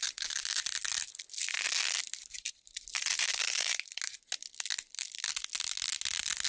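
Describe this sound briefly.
Hook-and-loop (Velcro) tape being peeled apart by hand.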